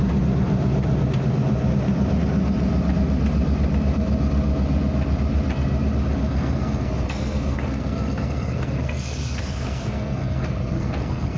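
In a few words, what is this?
diesel locomotive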